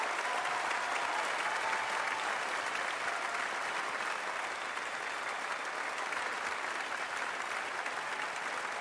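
Audience applauding, a loud, steady clapping from a full hall.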